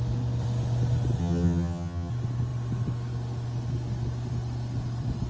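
1953 Fedders Weather Bureau window air conditioner's blower motor running with a steady hum, with the compressor cycled off. Light, irregular clattering comes through it from a small piece of the air filter that has been sucked into the blower.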